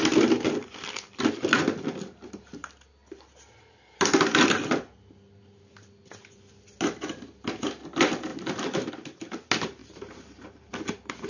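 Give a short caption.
Plastic coffee-machine spare parts clattering and knocking together as they are gathered by hand and packed into a clear plastic jar: a run of irregular clicks and rattles.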